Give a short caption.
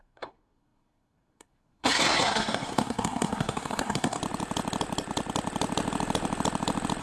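Jerry Howell V-twin model petrol engine running at a fast, even beat.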